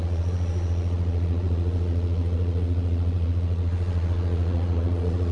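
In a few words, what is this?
sound installation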